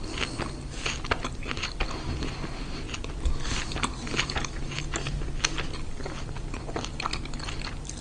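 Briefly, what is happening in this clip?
Close-miked chewing and biting as a person eats pernil with rice and beans.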